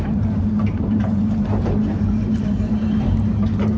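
A small fishing boat's motor running with a steady low hum.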